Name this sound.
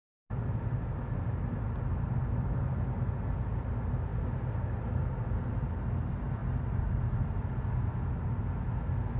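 car interior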